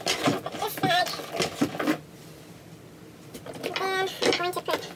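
A woman's low voice speaking in two short stretches, the words too indistinct to make out, over brief knocks and rustles of handbags being set on wooden shelves.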